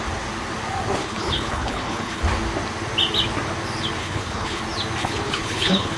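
Small birds chirping faintly in the background, short high falling chirps about once a second, over a steady low ambient hum.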